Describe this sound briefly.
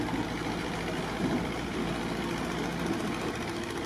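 Engine of a 1948 Schramm Model 60 crawler compressor running steadily as the crawler drives. The engine is Ford V8-based: four cylinders burn gas and the other four are converted to an air compressor.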